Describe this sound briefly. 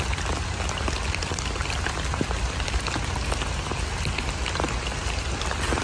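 Light rain: steady pattering with scattered drops ticking on surfaces, and a few sharper drops now and then, over a faint low rumble.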